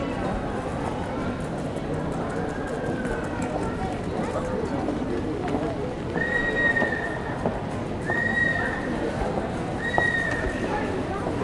Hautepierre, Strasbourg, France - Supermarché Auchan
enregistrement réalisé par l'atelier périscolaire SON de la maille Jacqueline (par Tatiana et Youssra)